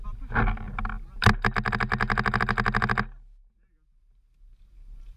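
A rapid, even burst of paintball marker fire lasting just under two seconds, with a shout just before it.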